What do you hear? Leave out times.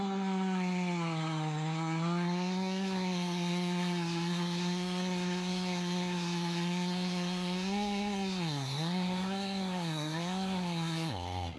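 Gas chainsaw cutting through a large oak trunk at full throttle. Its pitch dips and recovers several times as the chain bogs in the cut.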